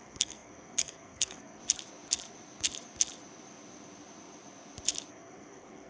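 Keypress clicks from an Android phone's on-screen keyboard: eight quick taps about half a second apart while a word is typed, then one more tap a couple of seconds later.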